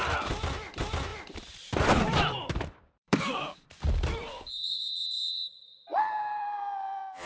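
On-field sounds of an American football play with no crowd: players shouting and grunting, with thuds of contact, then a referee's whistle blown for about a second nearly five seconds in, blowing the play dead after the touchdown catch. Near the end comes a long held shout.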